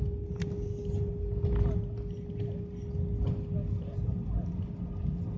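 Airliner cabin noise during the landing roll: a heavy low rumble from the wheels and engines on the runway under a steady hum, with scattered rattles of cabin fittings.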